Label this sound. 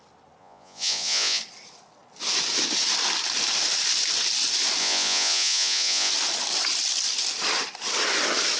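leaves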